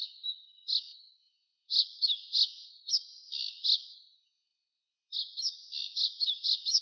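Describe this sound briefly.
White-winged snowfinch (snow finch) chirping.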